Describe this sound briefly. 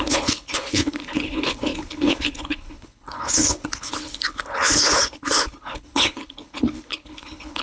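Close-miked eating sounds: noodles slurped and food chewed with crunchy bites, coming in irregular bursts with short pauses between.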